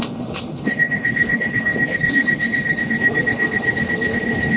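Door-closing warning on an Elizabeth line Class 345 train at a platform: a few clicks, then from about a second in a rapid, even beeping at one high pitch, about five beeps a second, over the low hum of the stationary train.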